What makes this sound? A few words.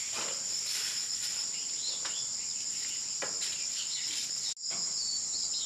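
insects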